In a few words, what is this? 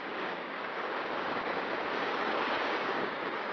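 model airplane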